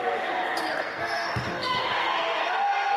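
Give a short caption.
Voices shouting and calling during a basketball game, echoing in a gymnasium, with a few thuds of a ball bouncing on the wooden court.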